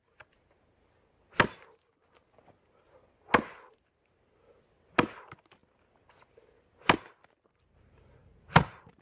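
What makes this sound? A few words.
axe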